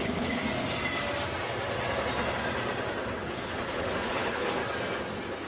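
CN diesel freight train passing close by. The locomotive horn's chord cuts off just after the start, the trailing diesel locomotive goes by, and then the freight cars rumble and clack steadily over the rails.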